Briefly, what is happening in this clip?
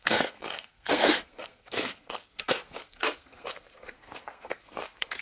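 Close-miked eating: wet chewing of jjajang noodles, with rapid mouth clicks and crackles and a few louder, longer bursts as mouthfuls are taken in.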